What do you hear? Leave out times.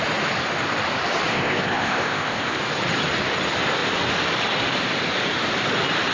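Steady rush of a flowing river, an even hiss with no single events standing out.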